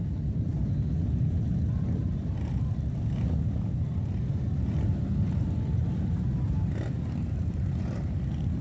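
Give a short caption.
A continuous group of large cruiser and touring motorcycles, including a trike, riding past at parade pace. Their engines make a steady, deep, overlapping rumble with no break.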